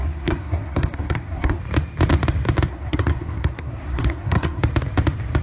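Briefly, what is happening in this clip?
Fireworks display.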